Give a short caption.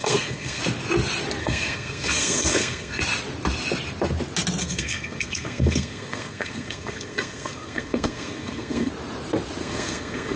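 Irregular knocks, clicks and short scrapes of objects being handled.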